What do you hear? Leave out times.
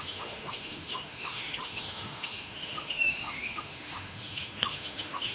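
Hen's chicks peeping constantly in short, high chirps.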